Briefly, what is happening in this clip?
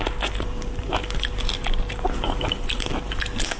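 Close-miked cracking and crunching of shrimp shells as shrimp are bitten and peeled by hand, with chewing: a quick, irregular run of sharp crackles and clicks over a faint steady hum.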